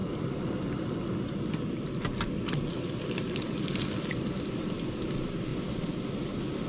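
Crema fritta fritters frying in hot oil: a steady sizzle and bubbling, with a run of sharp crackles from about one and a half to three and a half seconds in.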